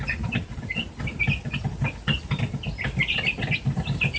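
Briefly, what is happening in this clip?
Small flock of young Rhode Island Red and Golden Comet chickens peeping faintly: a steady run of short, high chirps.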